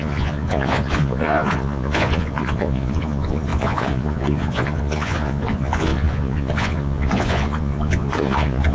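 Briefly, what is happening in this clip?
Small water splashes and slaps against a boat's hull, with a low steady hum underneath.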